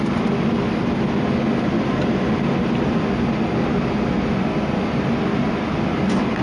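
A steady mechanical drone, even and unbroken.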